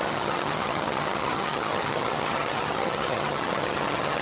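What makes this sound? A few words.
river rapids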